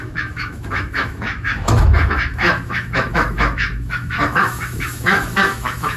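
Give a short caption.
Domestic ducks and chickens calling.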